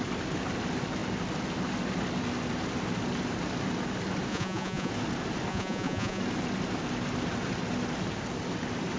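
Steady, loud rushing noise with a faint low hum underneath, unchanging throughout.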